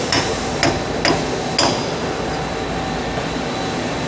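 Hammer taps on a steel pin driver, pressing a 10 mm steel dowel pin into a lathe's tool turret. There are four sharp metallic taps with a short ring, about two a second, and they stop about halfway through.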